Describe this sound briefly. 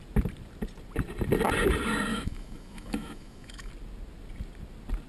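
Muffled sound of a camera's waterproof housing under the sea beside a boat hull.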